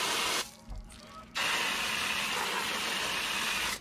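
Garden hose pistol-grip spray nozzle shooting a hard jet of water onto a wheel brush and wet concrete, rinsing the brush. The spray cuts off for about a second just after the start, then runs again until it stops near the end.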